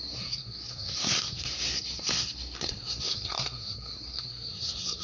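A knife digging into dry leaf litter and soil around a mushroom gives a few short crunching rustles, the loudest about a second in. A steady high drone of forest insects runs underneath.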